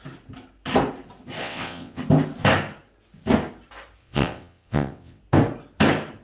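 A wooden aquarium canopy box being flipped over and shifted about on a tiled floor: a series of knocks and thuds of wood on the floor, about ten in all, with a short scrape about one and a half seconds in.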